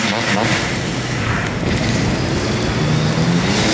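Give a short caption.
ATV engines revving up and down over and over, the pitch rising and falling with each throttle blip.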